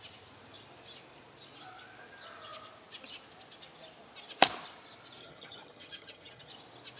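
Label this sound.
martial arts movement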